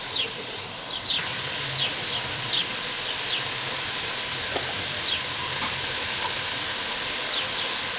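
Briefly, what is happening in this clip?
Masala frying in oil in an aluminium pot, a steady sizzle, with small birds chirping repeatedly throughout in quick short calls.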